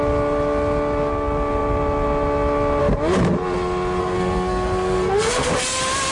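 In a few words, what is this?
car engine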